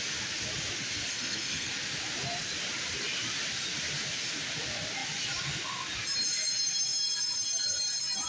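Bumper car ride running with a steady, even hiss. About six seconds in, a louder high-pitched electric whine joins it.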